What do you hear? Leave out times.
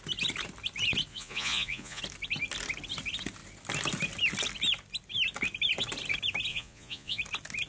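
A brood of day-old broiler chicks and turkey poults peeping continuously, many high, rapid chirps overlapping.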